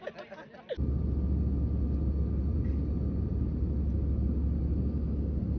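Airliner cabin noise in flight: a loud, steady low rumble of engines and airflow, with a faint steady whine above it, starting abruptly about a second in.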